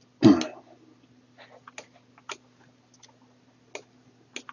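Computer mouse and keyboard clicks, a handful of short sharp clicks spaced irregularly, over a faint steady electrical hum. A louder, duller thump comes about half a second in.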